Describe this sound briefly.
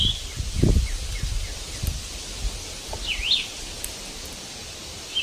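A bird chirps several times in short, high calls.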